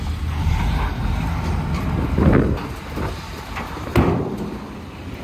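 Heavy vehicle engine running with a steady low rumble, a surge of noise about two and a half seconds in, and a sharp bang about four seconds in.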